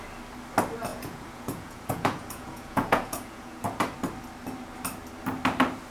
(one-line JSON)
{"title": "Peñitas, Jardines del Moral, León, Gto., Mexico - Tenería Clavando", "date": "2019-08-08 10:37:00", "description": "A tannery in which the old-style skins are tanned.\nA person is heard nailing the skin to a board to immediately put it to dry next to fans that are also heard.\nI made this recording on August 8, 2019, at 10:37 a.m.\nI used a Tascam DR-05X with its built-in microphones and a Tascam WS-11 windshield.\nOriginal Recording:\nType: Stereo\nUna tenería en la que se curten las pieles al estilo antiguo.\nSe escucha a una persona clavando la piel a una tabla para enseguida ponerla a secar junto a ventiladores que también se escuchan.\nEsta grabación la hice el 8 de agosto 2019 a las 10:37 horas.", "latitude": "21.15", "longitude": "-101.69", "altitude": "1818", "timezone": "America/Mexico_City"}